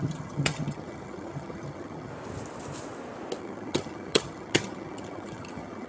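A handful of sharp, irregularly spaced chops of a hand blade into a cut tree branch, with three strokes in quick succession about three and a half to four and a half seconds in.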